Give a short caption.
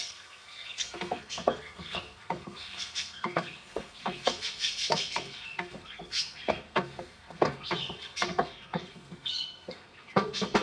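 Kitchen cooking sounds at a gas stove: clinks, knocks and clatter of food and utensils going into a pot.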